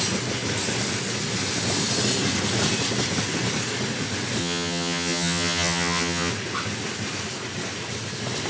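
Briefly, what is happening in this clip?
Heavy freight train's wagons rolling past close by at speed: a continuous rumble and clatter of steel wheels over the rails.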